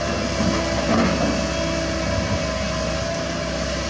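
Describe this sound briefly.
Komatsu PC195LC crawler excavator's diesel engine running steadily while it digs, its note shifting as the hydraulics take load.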